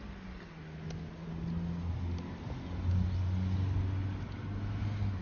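A motor vehicle's engine running close by with a steady low hum, which swells around the middle and fades near the end, like a car or truck moving slowly past.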